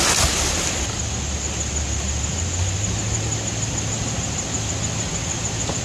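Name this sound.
footsteps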